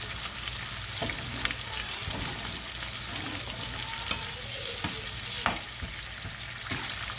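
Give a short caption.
Sliced onions sizzling in liquid in a frying pan, a steady frying hiss with a few sharp clicks scattered through.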